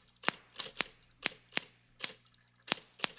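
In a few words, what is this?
typewriter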